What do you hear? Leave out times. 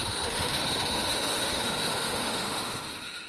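Live-steam 16mm-scale model of the W&L Countess locomotive hauling a goods train: hissing exhaust steam and small wagon wheels rattling over the rails.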